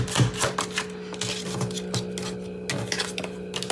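Tarot cards being shuffled by hand: a run of quick card snaps and clicks, about four a second, that thins out about a second in, then a few scattered taps of the cards near the end. A faint steady hum lies under it.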